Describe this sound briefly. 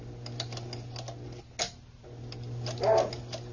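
Domestic sewing machine stitching a straight seam: a steady motor hum under a quick, even ticking of the needle.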